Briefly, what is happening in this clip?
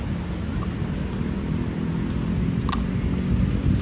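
Low rumbling wind buffeting the microphone, slowly growing louder.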